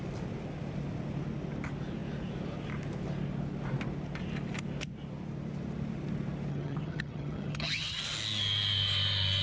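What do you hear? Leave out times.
A steady low hum with a few faint clicks.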